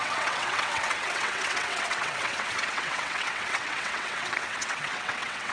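Arena crowd applauding a finished point in a tennis match, with dense steady clapping that eases slightly near the end.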